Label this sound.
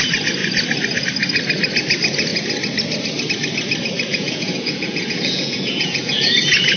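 woodpecker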